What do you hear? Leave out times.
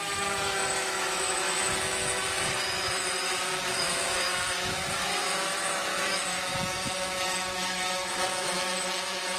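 Hexacopter's six electric motors and propellers buzzing steadily as it hovers and manoeuvres, several pitches weaving up and down together as the motors change speed.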